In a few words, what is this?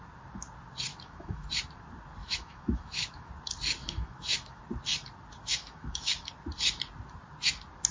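kinetic sand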